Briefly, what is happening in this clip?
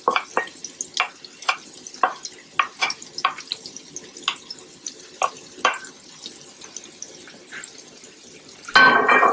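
A wooden spoon taps and scrapes diced onion, bell pepper and garlic off a plastic cutting board into a pan of hot oil, a rapid string of sharp knocks over a faint sizzle.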